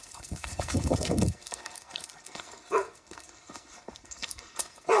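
A dog barking: a faint short bark about three seconds in and a loud one near the end. A rough scuffing noise runs for about a second before them.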